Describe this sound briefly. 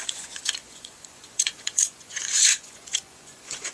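Plastic blister packaging crinkling and tearing in the hands, in short irregular bursts with scattered clicks, as a small toy part is worked out of its pack.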